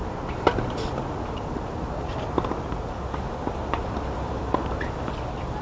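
Tennis serve: the racket strikes the ball with a sharp pop about a second in, followed by a handful of fainter knocks of ball on racket and court as the point is played, over a steady low background rumble.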